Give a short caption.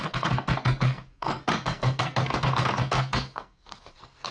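Fingernails tapping and scratching at a crinkly clear plastic blister pack and a small hard-plastic toy house. The sound comes as rapid runs of clicks and crackles, broken by short pauses.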